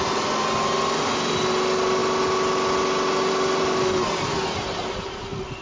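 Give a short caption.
Subaru Legacy Touring Wagon 2.5i's EJ25 flat-four engine revved with no load, its speed rising slowly and held high.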